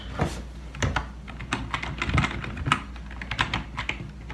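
Typing on a computer keyboard: a run of irregular keystrokes, some clicks sharper than others.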